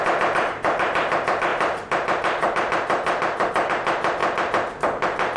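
Freshly sharpened chef's knife chopping rapidly on a cutting board, about seven quick strokes a second, in runs broken by brief pauses.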